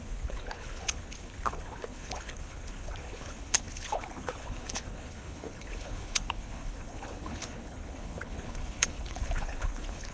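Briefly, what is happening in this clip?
Kayak paddle strokes on calm water: irregular small splashes, drips and light knocks as the blades dip in and out, over a low, steady rumble.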